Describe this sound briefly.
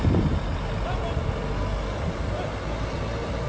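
Outdoor street ambience: a steady low rumble of traffic and wind on the microphone, with faint distant voices coming and going.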